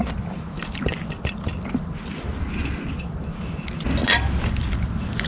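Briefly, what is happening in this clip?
Metal fork clicking and scraping against a plate while food is eaten, with a few sharp clinks.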